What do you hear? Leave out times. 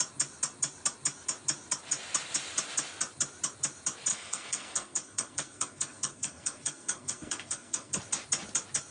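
Single-cylinder Rob Roy model vertical steam engine running on compressed air, beating out a quick, even rhythm of sharp exhaust puffs with a hiss over it.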